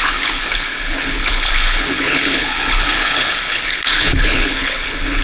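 Ice hockey shot on goal: about four seconds in, the sharp crack of a stick striking a puck, then a moment later a dull thud as the puck hits the goaltender's gear. Behind it, steady indoor rink noise of many skate blades scraping the ice.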